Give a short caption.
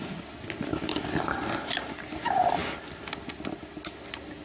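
A cat chewing a mouse it has just killed: irregular crunching, with sharp clicks scattered throughout.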